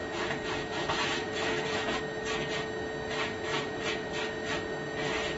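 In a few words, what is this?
paintbrush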